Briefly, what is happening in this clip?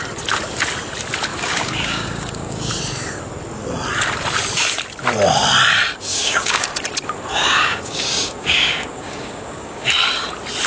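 Hands washing raw squid in shallow river water: splashing and sloshing in irregular bursts.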